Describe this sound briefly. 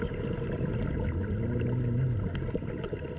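Muffled low drone of a boat engine heard underwater.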